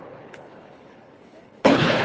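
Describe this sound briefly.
Aerial firework shells bursting. A fading crackle from a crackling shell comes first.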